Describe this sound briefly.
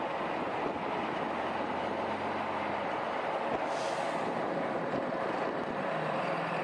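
Manitou MLT 1035 telehandler's diesel engine running under load as it drives and lifts its loaded bucket, in a steady mechanical din.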